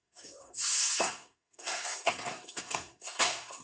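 Steel bar clanking and scraping in a few irregular bursts as it is handled and shifted over concrete.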